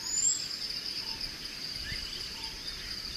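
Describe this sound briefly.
Forest birds calling against an insect's steady high-pitched trill.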